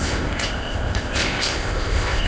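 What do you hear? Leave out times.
Rustling and light taps of thin cherry wood veneer sheets being handled, a few sharp rustles standing out, over a low steady hum.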